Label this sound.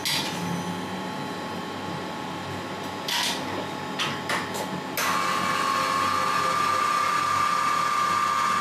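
drill press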